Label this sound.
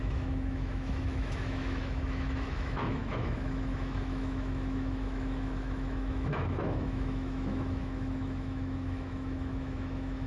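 truck on ramp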